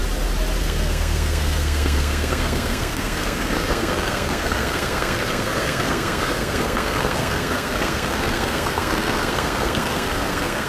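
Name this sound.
rain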